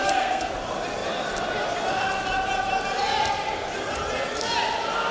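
Greco-Roman wrestlers grappling standing: feet thudding and hands slapping on the mat in scattered knocks, with voices calling out over them.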